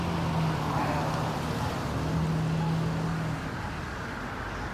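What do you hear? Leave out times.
Road traffic noise: a steady rush of passing cars.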